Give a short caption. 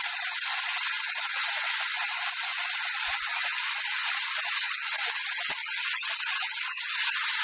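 Chopped tomatoes, coriander leaves, green chillies and garlic sizzling steadily in oil in a frying pan, being fried down until their juices cook off.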